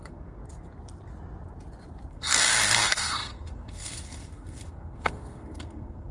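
Cordless drill spinning an auger bit into garden soil: one loud run of about a second, a little over a third of the way in, then a fainter, shorter spin just after.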